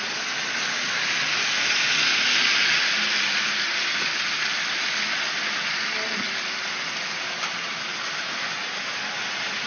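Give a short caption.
Small electric motors of a vintage Märklin HO model train and Faller AMS slot cars running on the layout.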